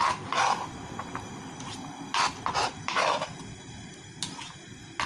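A metal utensil stirring diced onion in a glass bowl of water, with several short scrapes and clinks against the glass.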